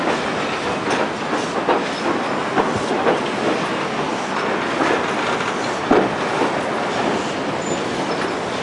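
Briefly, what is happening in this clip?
Train coaches rolling on the rails, heard from a carriage window: a steady rumble with wheels clicking and clattering over rail joints.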